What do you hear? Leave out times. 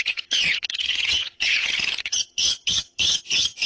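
Swiftlet call recording (a swiftlet-house lure call): a fast, continuous run of sharp, high chirps and twitters, with a few brief breaks.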